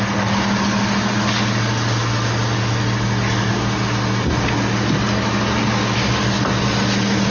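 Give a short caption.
Vehicle idling with a steady low hum.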